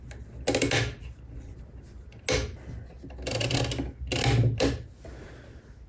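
Odhner arithmometer, a Model 8 pinwheel calculator, having its main and counter registers cleared to zero by hand. There are two short bursts of rapid metallic ratcheting from the register wheels, and sharp clicks after each.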